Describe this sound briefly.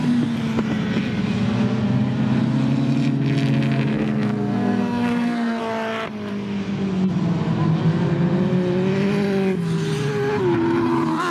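Several autocross race cars running hard together, their engine notes overlapping and rising and falling in pitch as they accelerate and lift off.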